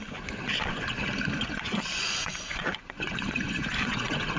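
Scuba diver's underwater camera audio: gurgling bubbles from regulator breathing over a steady low rumble of water, with a few sharp knocks.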